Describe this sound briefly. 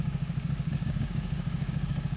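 Ducati 1299 Panigale's Superquadro V-twin breathing through an Arrow aftermarket exhaust.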